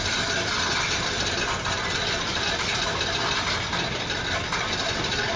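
Coin-counting machine counting a batch of deposited coins: a steady, dense clatter of coins rattling and clinking through its sorting mechanism.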